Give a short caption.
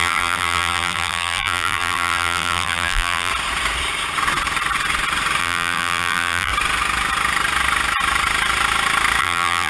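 Go-kart engine heard from the driver's seat, running hard through a lap.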